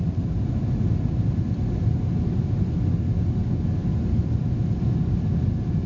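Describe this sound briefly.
Jet airliner's engines and airflow at takeoff power, heard from inside the passenger cabin: a steady loud rumble through liftoff and the initial climb.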